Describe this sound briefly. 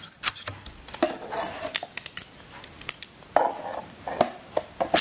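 Plastic Beyblade rip-cord launcher handled: irregular clicks and rattles as the toothed rip cord is fed in and the top is fitted.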